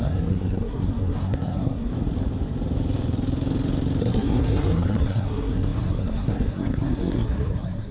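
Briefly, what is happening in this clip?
Motorcycle engine running at a steady cruise, with tyre and wind noise, heard from on the bike while riding a gravel dirt track.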